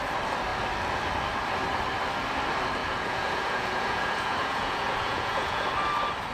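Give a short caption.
Bulldozer's diesel engine running hard with its steel tracks clattering.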